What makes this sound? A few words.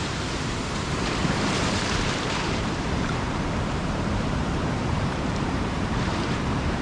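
ocean waves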